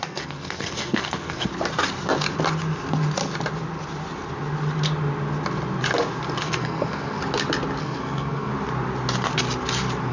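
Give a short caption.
Hands handling small plastic parts: irregular clicks and crackles of the plastic blister pack and the casings of the small battery-powered LED lights.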